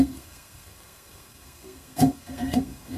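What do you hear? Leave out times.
Small hand carving gouge pushed through wood: a run of short scraping cuts in irregular bursts.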